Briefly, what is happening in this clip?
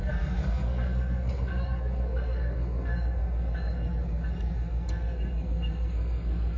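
Diesel-electric locomotive engine running loudly at close range as it moves its train forward.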